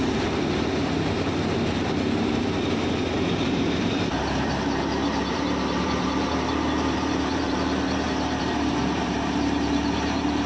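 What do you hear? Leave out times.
A small motor-driven model thresher running steadily, a continuous mechanical hum as it threshes wheat straw. The hum changes abruptly in pitch a few times.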